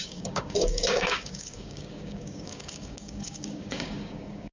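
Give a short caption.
Small magnet balls clicking sharply as they snap onto a flat sheet of magnet balls, a sparse run of single clicks.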